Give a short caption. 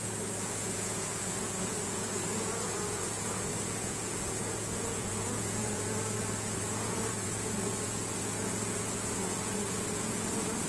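Honey bee swarm buzzing: a steady low hum of many bees as the swarm marches into a new hive box.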